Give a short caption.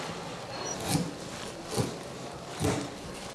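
Chef's knife cutting through a raw chicken's bones on a plastic cutting board: a string of irregular sharp cracks and knocks, with soft rubbing of the blade and meat between them.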